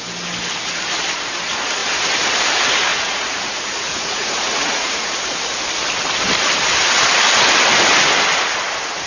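Wind blowing through a field of ripe wheat: a steady rushing that swells in gusts, most strongly around seven and a half seconds in, then eases.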